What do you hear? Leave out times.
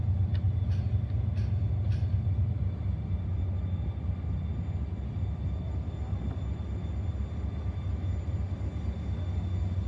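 KORAIL 7400-class diesel locomotive idling while standing at the platform, a steady low drone.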